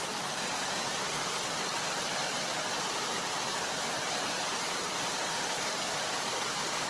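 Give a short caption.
Kobashi drive harrow puddling a flooded rice paddy: its rotating tines churn muddy water in a loud, steady rushing wash, with the tractor's engine running beneath.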